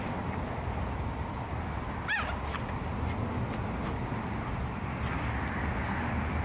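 A Boston terrier puppy gives one short, high yip about a third of the way in, over a steady low outdoor background.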